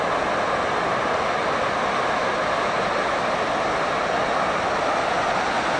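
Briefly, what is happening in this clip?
Water rushing steadily over a low river weir.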